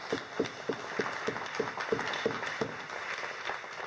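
Audience applauding: a dense patter of many people clapping.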